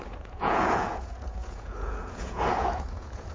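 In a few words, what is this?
breathing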